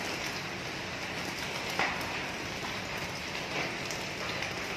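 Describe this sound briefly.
Steady rain falling on a roof, with single louder drops ticking now and then on hard surfaces.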